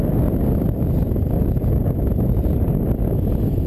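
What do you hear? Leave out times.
Loud, steady low rumble of wind buffeting the microphone mixed with the boat's triple outboard motors running.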